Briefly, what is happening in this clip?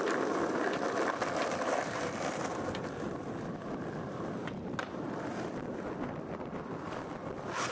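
Skateboard wheels rolling fast over rough asphalt, a loud steady rumble broken by a few brief dips and a couple of sharp clicks.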